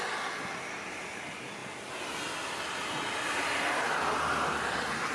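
Taiwanese fire-fishing boat at work at night: a steady rushing hiss and splash from its torch and the churned water, swelling about three and a half seconds in, with a low engine hum joining soon after.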